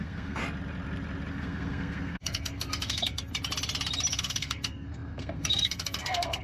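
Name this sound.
trailer winch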